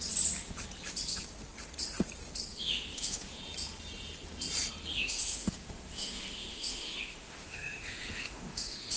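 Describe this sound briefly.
Small birds chirping: many short, high chirps, coming irregularly and overlapping.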